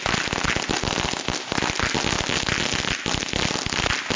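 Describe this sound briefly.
A long string of firecrackers on a lawn going off in a rapid, unbroken rattle of small bangs.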